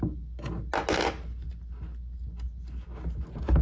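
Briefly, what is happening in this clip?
Scattered small clicks, taps and scrapes of metal and plastic parts being handled on an oscillating multitool as its carbon brush, brush spring and brush wire are worked with small hand tools. A few knocks are sharper.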